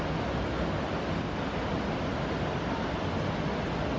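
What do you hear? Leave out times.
Steady rushing of Nomizo Falls, a small waterfall cascading over stepped rock through a cave tunnel.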